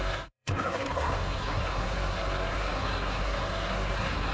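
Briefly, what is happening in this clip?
Truck engine idling steadily at an even pitch.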